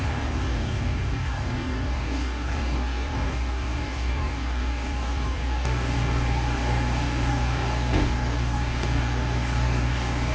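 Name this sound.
sawmill engine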